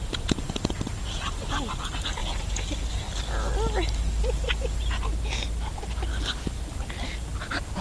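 Staffordshire bull terrier-type dog playing and rolling on grass, giving a few short rising-and-falling whines about four seconds in, with scattered rustles and clicks from its movement.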